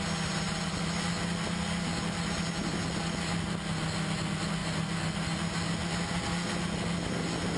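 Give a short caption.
Electric motors and propellers of a radio-controlled multirotor carrying the camera, a steady hum.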